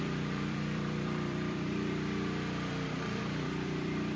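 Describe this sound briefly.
420cc Briggs & Stratton single-cylinder engine of a JF Industrial JF12 mini excavator running steadily, its pitch shifting now and then as the boom, arm and tracks are worked.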